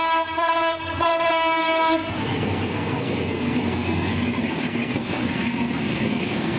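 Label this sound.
passenger train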